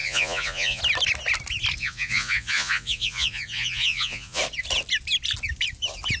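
Young chickens peeping and clucking as a flock at a feed pan: many short high chirps, several a second, with scattered sharp taps as they peck at the feed.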